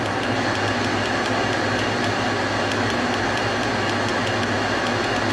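Steady mechanical hum and hiss of a running motor or fan, unchanging throughout, with faint ticks a few times a second.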